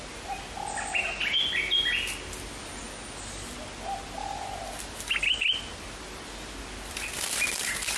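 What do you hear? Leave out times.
Short bulbul calls, high chirps and lower notes.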